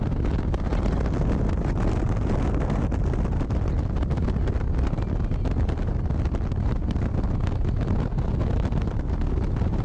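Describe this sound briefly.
Loud, steady wind buffeting the microphone of a camera on a moving motorcycle at road speed, with the motorcycle's engine and tyre noise blended in underneath.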